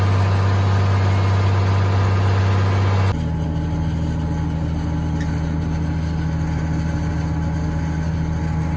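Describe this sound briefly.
Diesel engines of a self-propelled forage harvester and a tractor pulling a silage wagon running steadily while chopping corn silage: a loud, steady low hum.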